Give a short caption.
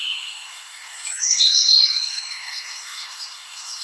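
Small songbirds chirping and singing.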